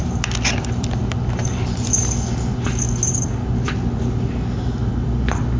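Imperial Shih Tzu puppy wriggling and rolling on a shaggy rug: soft scuffling with a few small clicks, over a steady low hum.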